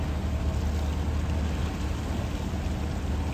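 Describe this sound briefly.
Steady low engine hum from a boat, with an even background hiss.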